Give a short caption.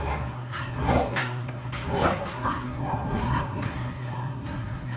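Sows moving out of steel gestation crates: scattered knocks and metal clatter from the crate bars and gates, with grunting pigs, over a steady low hum.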